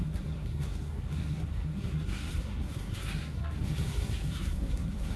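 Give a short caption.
Steady low hum of room noise with a held low tone, overlaid with faint, irregular rustling and scratching.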